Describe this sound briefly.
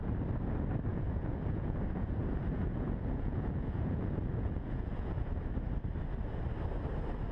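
Onboard sound of a Yamaha FZ16 motorcycle at speed: the single-cylinder engine note climbs under acceleration.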